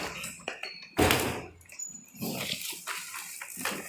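Irregular bursts of rustling and handling noise, such as a plastic carrier bag being carried, with a brief faint high squeak about a second in.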